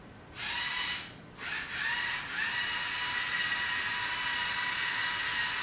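Two Lego EV3 motors driving a many-wheeled Lego Technic vehicle through reduction gears (small gear on the motor, large gear on the wheel), giving a high, steady whine. The motors run briefly about half a second in, stop, then start again about one and a half seconds in and keep running evenly.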